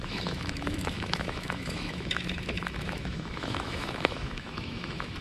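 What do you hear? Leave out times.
Rain falling.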